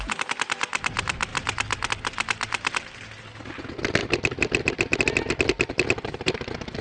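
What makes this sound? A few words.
paintball marker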